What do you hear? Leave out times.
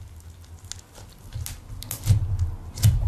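Hands kneading and stretching a large sticky slime with crumbled eyeshadow worked in: irregular wet squishes, crackles and pops, with soft low thumps as it is pressed down against the table.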